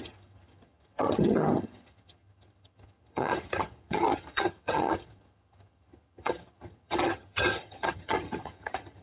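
Spoon scraping and stirring the onion-tomato masala in a cooking pan: about ten short, irregular strokes with gaps between, the loudest about a second in.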